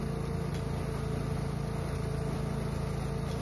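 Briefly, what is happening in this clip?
Billy Goat truck-loader leaf vacuum's gas engine starting and idling low.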